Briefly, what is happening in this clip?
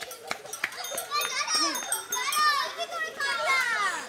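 Children shouting and calling out excitedly during play, high-pitched voices rising and falling and overlapping, with a few sharp clicks among them.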